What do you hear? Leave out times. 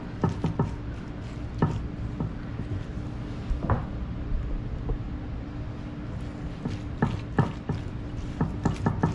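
Coleslaw being stirred with a spatula in a glass bowl.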